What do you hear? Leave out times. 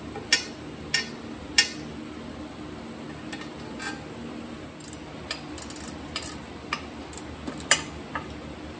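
Scattered sharp metallic clicks and clinks of bolts and the aluminium intake manifold being handled and set on a Jeep 4.0 inline-six, over a steady low hum.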